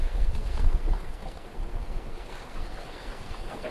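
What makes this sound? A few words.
wind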